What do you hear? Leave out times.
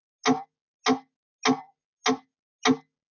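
Wooden mechanical pendulum metronome ticking steadily at 100 beats per minute.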